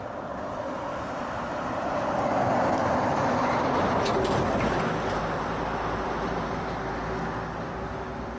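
A small truck driving past on the road: its engine and tyre noise swells over a couple of seconds, is loudest a little before the middle, then slowly fades away.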